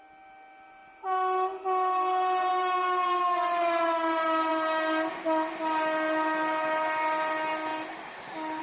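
A train horn sounds long and loud from about a second in, its pitch dropping as the locomotive passes, with brief breaks in the middle. After that comes the steady rumble and clatter of an LHB express's coaches running by at speed.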